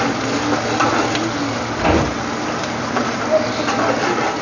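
Sliced onions sizzling in hot oil in an aluminium kadai, stirred with a spatula that scrapes and taps against the pan a few times.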